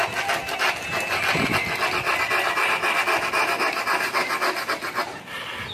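A hand tool scraping on wood in quick back-and-forth rasping strokes, about five a second, stopping about five seconds in.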